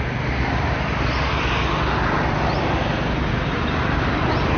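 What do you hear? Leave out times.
Steady road traffic.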